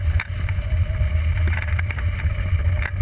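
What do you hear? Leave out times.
Wind buffeting the microphone of a camera mounted on a hang glider during launch and flight.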